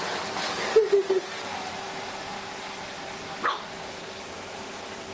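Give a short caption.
A pug puppy barking in short yaps at a running Numatic Henry vacuum cleaner, whose steady hum runs underneath.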